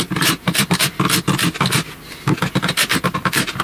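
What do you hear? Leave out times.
Laminated plywood parts scraped, rubbed and knocked together on a wooden workbench while a small table is fitted and assembled by hand, in several bursts of quick strokes with short pauses between.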